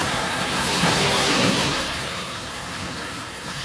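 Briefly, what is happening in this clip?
Gusting wind on an open microphone.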